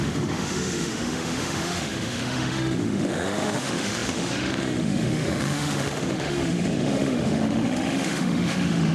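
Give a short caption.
Several off-road dirt bike engines racing at once, revving up and down as the bikes accelerate out of corners and roll off, with overlapping rising and falling engine notes.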